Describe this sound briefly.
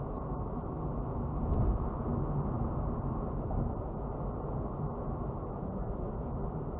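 Steady road and engine noise of a car cruising on a freeway, heard from inside the cabin.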